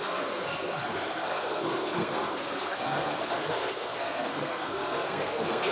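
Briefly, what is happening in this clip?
Steady crowd din in a sports hall: many voices talking at once and blending into an even background noise, with no single sound standing out.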